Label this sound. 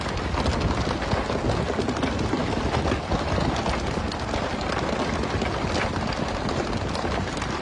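water spray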